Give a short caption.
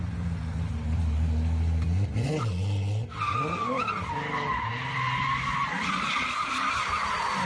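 Turbocharged BMW E36 sedan.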